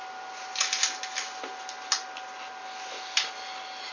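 Chewing a milk chocolate and peanut butter cup stuffed with crunchy cereal puffs: a quick cluster of crisp crunches about a second in, then single crunches near the middle and a little past three seconds.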